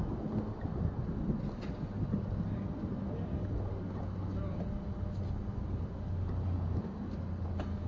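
Steady low hum of an idling vehicle engine under constant outdoor background noise.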